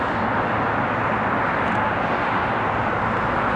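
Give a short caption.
Airbus A380's four Rolls-Royce Trent 900 turbofans at climb power just after takeoff, heard from a distance as a steady, even jet noise that neither rises nor falls.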